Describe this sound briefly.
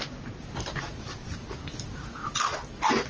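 Crunching and chewing of dried fruit and vegetable chips.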